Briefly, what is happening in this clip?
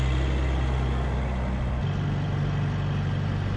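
Farm tractor's diesel engine running as its front loader carries an aluminum rowboat.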